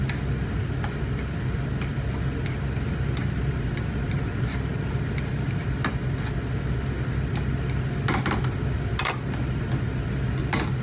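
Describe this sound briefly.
Steady low hum of a kitchen range hood fan running over the stove.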